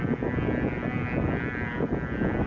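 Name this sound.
snowmobile engine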